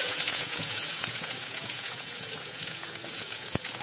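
Sliced onions frying in hot oil in an aluminium karahi: a steady sizzle, strongest at first just after they go into the pan, then easing off a little. A single sharp click about three and a half seconds in.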